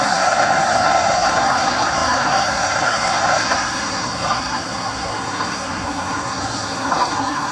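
JCB excavator's diesel engine running while its hydraulic breaker hammers on rock, a dense, steady clatter.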